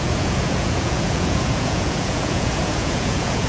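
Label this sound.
waterfall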